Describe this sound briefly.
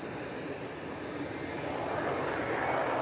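F-35A Lightning II fighter jets' single turbofan engines as the jets fly past, with a sweeping, phasing whoosh.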